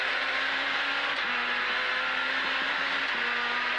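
Renault Clio S1600 rally car's 1.6-litre four-cylinder engine, heard from inside the cabin. It runs steadily on a stage, with two brief dips in pitch, about one and a half seconds in and again near the end.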